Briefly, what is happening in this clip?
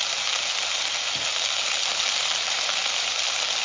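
Chopped daikon, carrot and sausage stir-frying in oil in an enameled cast-iron pot: a steady sizzle that slowly grows louder.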